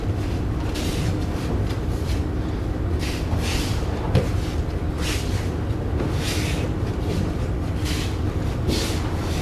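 Aikido practice on a mat: cotton training uniforms (gi and hakama) swishing and bare feet sliding, heard as a series of short swishes. There is one sharp slap about four and a half seconds in, and a steady low hum throughout.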